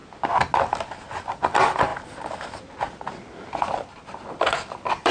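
Hard plastic playset parts being handled and fitted together: a run of irregular clicks and knocks, the loudest about two seconds in and again near the end.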